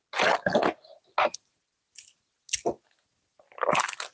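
A few short gulps and plastic crackles from drinking out of a plastic water bottle, then a brief crinkling of a Violet Crumble chocolate bar wrapper being handled near the end.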